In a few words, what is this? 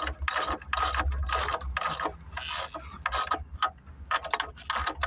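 ratchet wrench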